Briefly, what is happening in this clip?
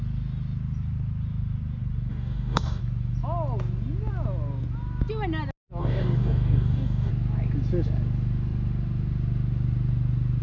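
A golf driver striking a teed ball.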